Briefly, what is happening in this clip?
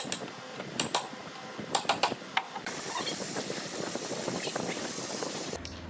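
Hand work on a wooden chair frame.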